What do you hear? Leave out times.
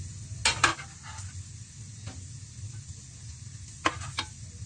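Whole green bell peppers sizzling quietly in mustard oil in a pan, partly fried. A metal spoon clicks against the pan several times as they are turned.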